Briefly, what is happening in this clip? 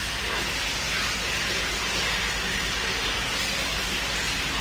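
Steady background hiss.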